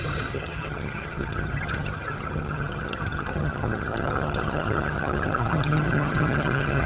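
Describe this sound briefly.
A scuba diver breathing through a regulator underwater.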